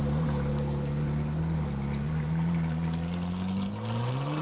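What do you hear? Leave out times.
A car engine running at low revs.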